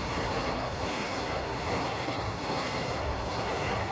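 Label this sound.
freight train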